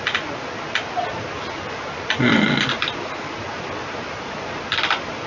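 Computer mouse clicking, with short runs of rapid ticks from its scroll wheel. A few single clicks come near the start, a fuller, heavier cluster about two and a half seconds in and another quick run about four and a half seconds in, over a steady hiss of microphone noise.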